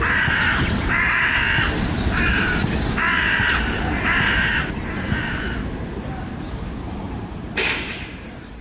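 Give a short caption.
Hooded crows cawing.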